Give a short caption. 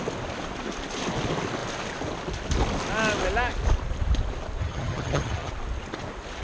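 Fast river water rushing around an inflatable raft.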